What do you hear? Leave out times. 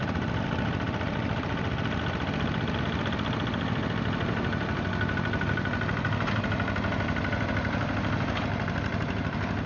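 Kubota ZT two-wheel walking tractor's single-cylinder diesel engine running steadily under load as its cage wheels churn through the muddy rice paddy.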